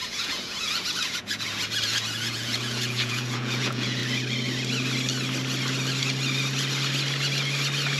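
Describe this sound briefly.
Electric trolling motor humming.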